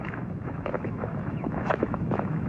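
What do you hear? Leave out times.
Soldiers' boots and kit shuffling and rustling as they stand in ranks.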